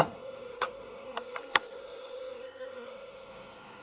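A few sharp clicks and knocks from a Victor Type II acoustic phonograph after the record has ended, as the brake lever beside the turntable is worked and the record comes to a stop. The clicks come about once a second in the first two seconds, over a faint steady hum.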